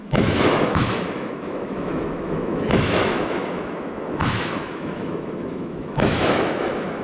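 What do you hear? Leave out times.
Consumer aerial firework cake firing in sequence.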